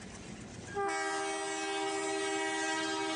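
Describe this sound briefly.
Indian Railways diesel locomotive passing close with its coaches.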